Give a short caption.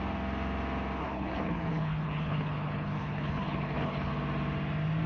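A boat's engine running steadily under way.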